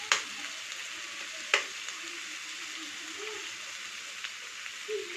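Oil sizzling steadily in a frying pan of cauliflower as raw egg is cracked into it, with two sharp taps about a second and a half apart near the start.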